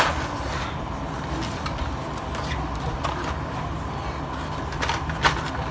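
Cardboard box of a rOtring drawing set being handled: a sharp knock as it is picked up, then light rubbing and a few clicks as it is turned over, and another sharp knock near the end, over a steady low hum.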